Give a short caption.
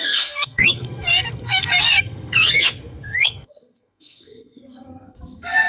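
Indian ringneck parakeet calling in a run of quick squawks and chattering screeches.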